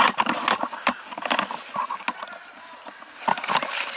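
A string of irregular sharp clicks and snaps, several close together in the first two seconds, then a quieter spell and a few more near the end.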